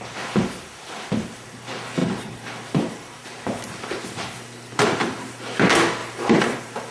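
Footsteps on a floor, about one every three-quarters of a second, with heavier thuds in the second half, over a faint steady low hum.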